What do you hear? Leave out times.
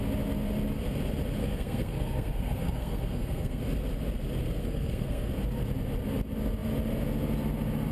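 2001 Porsche Boxster S's 3.2-litre flat-six engine under hard acceleration on track, heard from inside the car.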